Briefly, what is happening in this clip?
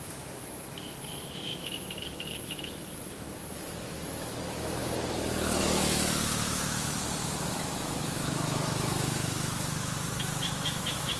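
Outdoor ambience with a steady low rumble of motor traffic.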